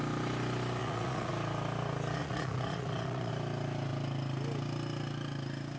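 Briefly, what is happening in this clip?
Small motorcycle engine idling steadily close by.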